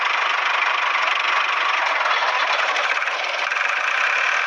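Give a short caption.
Small electric motor of a toy straw blower running steadily with a dense whir.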